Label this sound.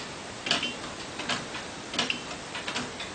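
pendulum clock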